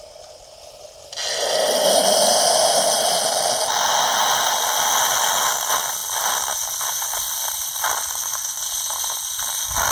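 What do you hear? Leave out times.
Tassimo pod machine running its brewing cycle.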